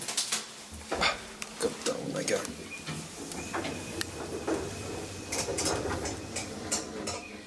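Hydraulic elevator car in motion: a steady low hum from about a second in, with scattered clicks and knocks and a faint high whine in the second half.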